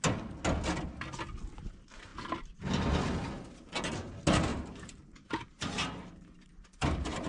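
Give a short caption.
Hollow concrete blocks being passed down from a pickup bed and set onto a stack: irregular clunks and knocks of block on block and on the truck's metal side, with short scrapes as blocks are slid into place.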